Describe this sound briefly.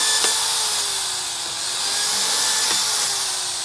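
Corded electric hand drill running in three separate bursts.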